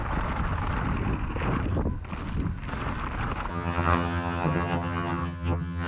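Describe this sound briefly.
Mountain bike descending a rough trail at speed: continuous rumble of wind on the microphone, with the tyres and frame rattling and clattering over the ground.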